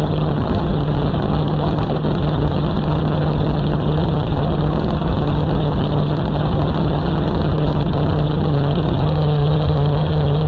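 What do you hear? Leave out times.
Motor and propeller drone of a small aircraft hovering high up, loud and steady, with a constant hum under a rushing noise.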